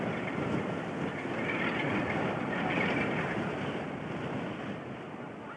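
Diesel locomotive approaching on a main line, its engine and wheels on the rails making a dense rumbling rush that builds to a peak about two and a half seconds in and then eases a little.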